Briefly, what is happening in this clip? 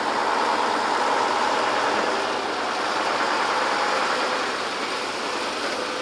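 Diesel dump truck and excavator working at an earthworks site: a steady engine noise.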